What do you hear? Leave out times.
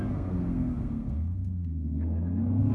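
Lexus IS F's 5.0-litre V8 with an aftermarket cat-back exhaust, heard from inside the cabin.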